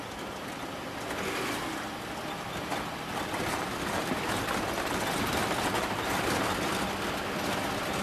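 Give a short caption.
Bedford MJ/MK 4x4 truck driving on a rough dirt road, heard from inside the cab: the engine runs steadily under continuous road noise and rattling.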